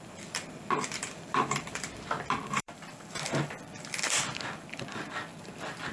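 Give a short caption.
Kitchen scissors snipping through the skin and fin of a whole raw salmon: a string of irregular crisp snips and clicks.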